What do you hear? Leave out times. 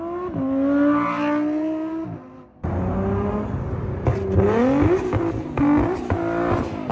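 Sports car engines revving hard as several cars pull away one after another. Each engine's pitch sweeps upward and falls back at the gear changes, with abrupt cuts from one car to the next.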